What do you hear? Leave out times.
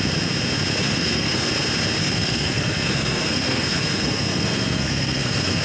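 Radio-controlled model aircraft's motor running steadily, heard up close from an onboard camera, with a steady high whine over the engine noise and rushing air.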